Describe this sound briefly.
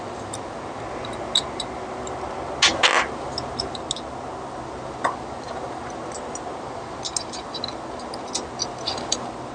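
Small metal clicks and light scrapes of tweezers and a screwdriver working on the parts of a Leica M3's shutter speed control module, scattered irregularly.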